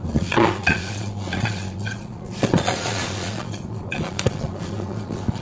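Wooden rolling pin rolling out a sheet of laminated croissant dough on a pastry board, with irregular knocks and clatter of the pin, the loudest about half a second in. A steady low hum runs underneath.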